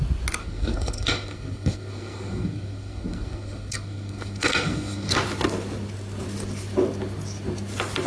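A craft knife cutting and scraping the insulation off short red and black wires on a power connector, a series of sharp clicks and small scrapes.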